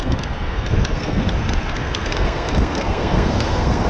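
Wind buffeting the microphone of a camera on a moving bicycle, over a steady low rumble from the road, with scattered light ticks.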